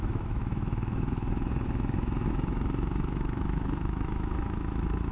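Royal Enfield Himalayan's single-cylinder engine running steadily at an even speed, with no change in revs.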